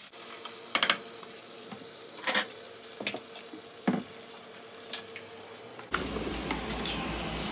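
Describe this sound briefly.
Beans and tomato sauce sizzling in a pot while a wooden spatula stirs them.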